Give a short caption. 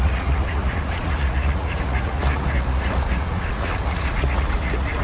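Ducks quacking, with many short calls scattered through, over a steady low rumble.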